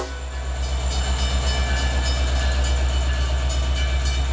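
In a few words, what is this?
freight train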